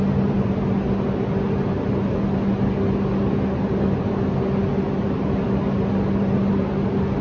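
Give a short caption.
Tohoku Shinkansen train standing at the platform, its onboard equipment giving off a steady low hum with an even rush of noise underneath.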